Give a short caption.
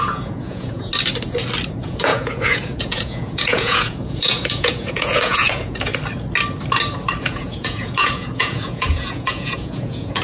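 Steel table knife scraping and clinking against the inside of a glass blender jar as thick blended green seasoning paste is scraped out into a bowl. A run of small scrapes and clicks.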